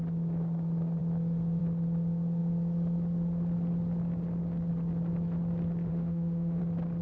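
A boat's outboard motor running at a steady cruising speed, a constant drone that does not change in pitch, with wind noise on the microphone.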